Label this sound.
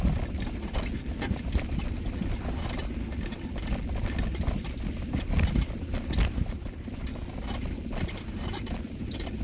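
footsteps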